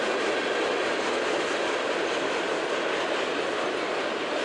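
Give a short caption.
Covered hopper cars of a long freight train rolling past, a steady rumble of steel wheels on rail.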